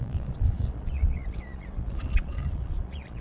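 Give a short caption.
Small songbirds chirping and calling in short high notes and quick falling chirps, with several sharp clicks scattered through and a steady low rumble underneath.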